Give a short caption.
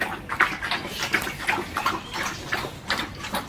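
Two XL American bully dogs eating from stainless steel bowls: a steady run of quick clicks and slurps.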